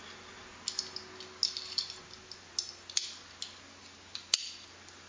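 Small metal extension springs clicking and clinking against a 3D-printed plastic phone mount as they are hooked onto its pegs: a scatter of light, bright clicks, with one sharper snap about three-quarters of the way through.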